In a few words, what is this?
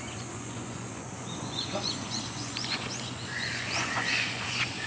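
water, bird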